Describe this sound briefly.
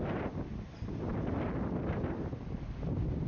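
Wind buffeting the camera's microphone: a steady, loud, low rumble.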